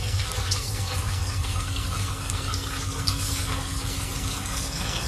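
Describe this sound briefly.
Greenhouse watering system running: water trickling over a steady low hum.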